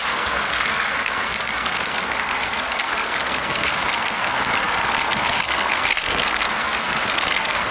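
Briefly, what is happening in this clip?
Steady road noise heard from a bicycle riding through city traffic: an even hiss with a few small clicks and knocks scattered through it.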